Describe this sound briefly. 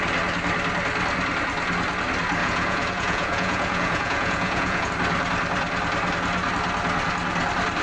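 Chinese diesel engine running steadily, driving a sprayer pump through V-belts, with an even knocking beat and no change in speed.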